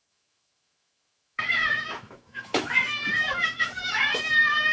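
Silence, then about one and a half seconds in a cat starts meowing: several long meows that bend in pitch, one after another with short breaks.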